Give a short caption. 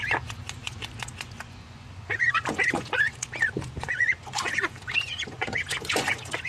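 Ducklings calling with quick runs of short, high peeps while dabbling and splashing in a shallow plastic wading pool.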